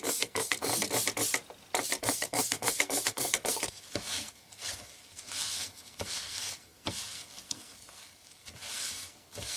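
A plastic trigger spray bottle pumped in a fast run of short squirts onto a pair of old shoe insoles for about four seconds, with a brief pause partway. A cloth is then rubbed over the insoles in softer, slower wiping strokes to clean them.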